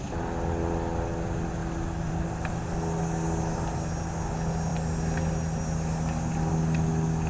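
A steady low mechanical hum with several held tones, like a motor running, with a couple of faint clicks.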